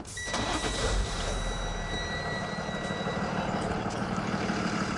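Box truck engine idling steadily, getting louder about half a second in. A thin, steady high tone sounds over it for about three seconds near the start.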